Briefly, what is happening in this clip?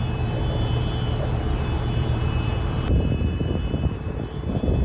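Outdoor field-recording ambience.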